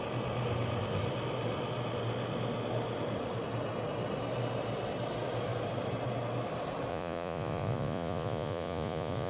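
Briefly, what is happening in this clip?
Steady low diesel-engine drone from an RC model truck.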